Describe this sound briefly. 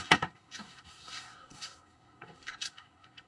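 Clicks and taps of a plastic toy cap gun being handled and taken apart, with small screws set down on a hard tabletop.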